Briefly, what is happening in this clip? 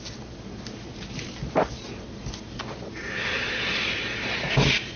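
Handling sounds at an ironing board while iron-on hem tape is applied.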